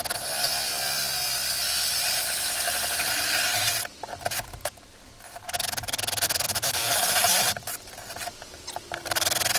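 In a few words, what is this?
hole saw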